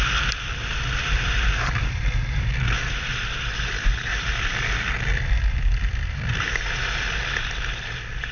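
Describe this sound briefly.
Drift trike riding fast downhill, its PVC-sleeved rear wheels sliding on asphalt in a steady scraping rush that drops out briefly a few times, over wind rumble on the helmet-mounted microphone.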